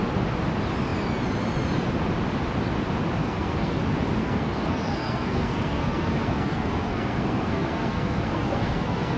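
Niagara Falls' heavy flow of water plunging over the brink: a loud, steady, unbroken rush of falling water.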